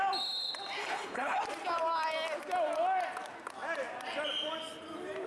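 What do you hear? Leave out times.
Several voices shouting in a large gym hall during a wrestling bout, overlapping throughout.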